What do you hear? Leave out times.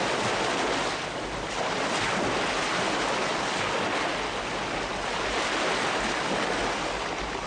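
Ocean surf: waves breaking and washing ashore.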